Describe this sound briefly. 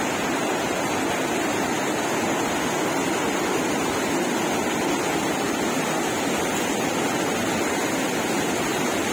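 Waterfall and the rocky river below it.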